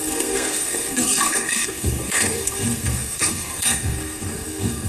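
Metal spoon stirring onion-tomato masala as it fries and sizzles in oil in a steel kadhai, while the spices are roasted until the oil separates. The spoon clinks sharply against the pan three times about halfway through.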